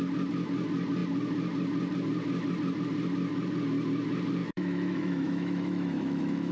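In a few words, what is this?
motorcycle engine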